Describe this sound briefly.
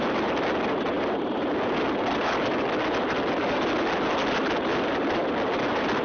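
Strong tropical-storm wind buffeting a phone's microphone over heavy surf: a loud, steady rushing noise.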